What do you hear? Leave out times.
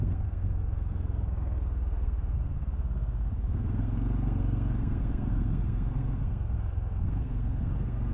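Honda CT125 Hunter Cub's 125 cc air-cooled single-cylinder engine and exhaust while riding, the engine note rising and falling with the throttle and gear changes.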